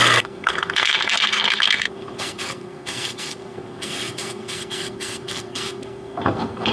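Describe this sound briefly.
Metalworking on a steel winch mount.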